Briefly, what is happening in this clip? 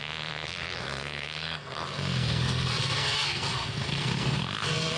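Several dirt bike engines revving up and down as riders work up a hillside track one after another, the engine notes rising and falling with throttle and gear changes.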